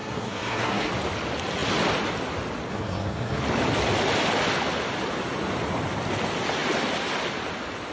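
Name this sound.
sea waves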